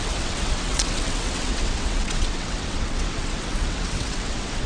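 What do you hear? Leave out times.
Heavy rain falling steadily in an even hiss, with a deep low rumble underneath and a few sharp ticks standing out, about four of them.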